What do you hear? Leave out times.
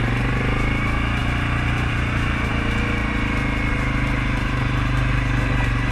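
Suzuki KingQuad 750 ATV's single-cylinder engine running along a dirt trail, the throttle rising and easing off by turns.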